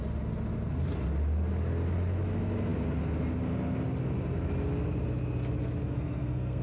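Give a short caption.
Detroit Diesel Series 50 turbodiesel of a 1999 New Flyer D40LF city bus heard from inside the bus.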